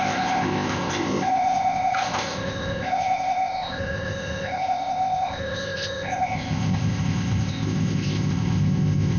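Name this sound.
level crossing alarm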